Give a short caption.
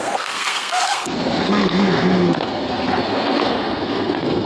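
Skateboard wheels rolling on concrete, with scattered sharp clicks and knocks from the board. Brief voices come in at times.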